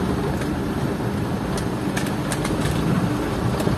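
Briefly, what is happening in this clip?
Isuzu Elf NKR71 light truck's four-cylinder diesel engine running steadily under way, heard from inside the cab.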